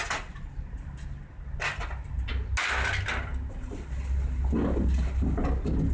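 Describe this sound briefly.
Rummaging through scrap in a metal dumpster: a string of knocks, clanks and rattles.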